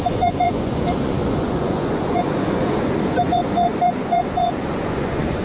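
Metal detector giving short, mid-pitched target beeps in two quick clusters, one at the start and one about three and a half seconds in, sounding on a copper penny. Steady surf and wind noise lie underneath.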